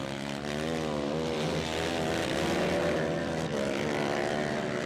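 Racing ATV engines revving, their pitch wavering up and down with the throttle as the quads run the dirt track, getting a little louder around the middle.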